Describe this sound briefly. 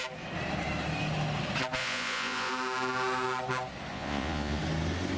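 Truck horn sounding over the running diesel engines of tractor units pulling out.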